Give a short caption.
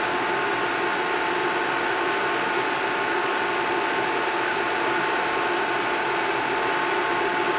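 Tractor engine and drivetrain running at a steady road speed, heard from inside the cab, with an even mechanical whine over the engine noise.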